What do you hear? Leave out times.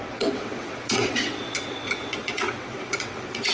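Screwdriver clicking and clinking on screws and the steel frame of a top-loading washing machine around its motor and pulley.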